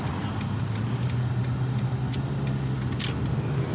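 Inside a moving car's cabin: a steady low engine and road hum, with a few light ticks or rattles around the middle.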